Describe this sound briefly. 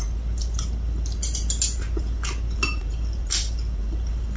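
Metal chopsticks and a spoon making irregular small clicks against glass and ceramic bowls while someone eats and chews, over a steady low hum.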